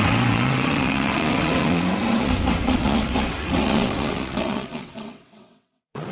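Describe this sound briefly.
A vehicle engine revving.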